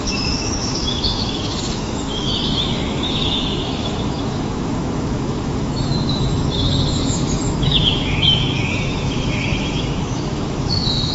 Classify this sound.
Soundscapes > Nature